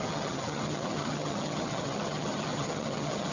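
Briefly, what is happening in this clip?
Steady rush of a wide, low waterfall pouring into a churning white-water pool, an even noise with no let-up.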